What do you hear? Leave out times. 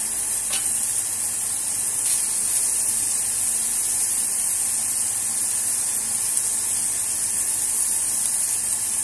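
Beef smash burger patties and burger buns sizzling on a flat-top griddle, a steady frying hiss.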